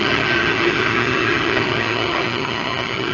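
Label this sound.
machinery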